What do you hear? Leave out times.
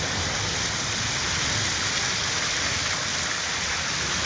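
Street traffic: a steady hum of vehicle engines with a hiss of water and tyre noise, as from roadside fountains splashing.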